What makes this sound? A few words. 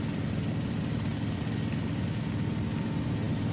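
jet aircraft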